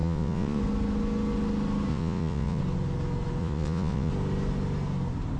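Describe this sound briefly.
Chevrolet C10 pickup's engine running while driving.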